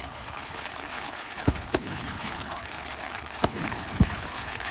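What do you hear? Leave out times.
Aerial fireworks shells bursting.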